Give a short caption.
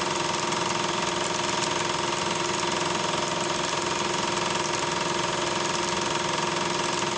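A steady, unvarying machine hum over a loud hiss, with two constant tones running through it and no changes.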